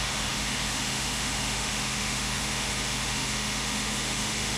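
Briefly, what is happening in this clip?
Large sawmill band saw running steadily while it rips a big teak log, a constant machine hum under the hiss of the blade cutting through the wood.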